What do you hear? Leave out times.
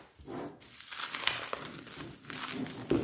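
Clear plastic wrap around a stack of manga volumes being crinkled and pulled off by hand: dense, irregular crackling with sharp rustles.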